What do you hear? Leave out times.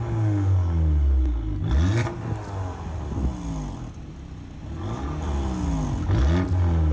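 Audi A5's Stage 1 tuned 2.0-litre turbocharged four-cylinder, revved several times in place through a modified exhaust with its vacuum valve open: repeated rises and falls in pitch, each dropping back to idle.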